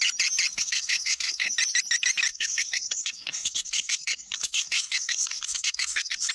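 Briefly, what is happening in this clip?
Recorded swiftlet calls used as a swiftlet-house lure. Edible-nest swiftlets keep up a dense, continuous chatter of rapid high chirps and clicking twitters.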